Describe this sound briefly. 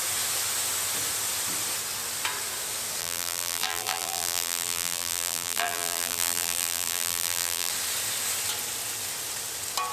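Burger patties and bacon sizzling on a flat-top griddle: a steady frying hiss, broken by a few short clicks and scrapes of a spatula.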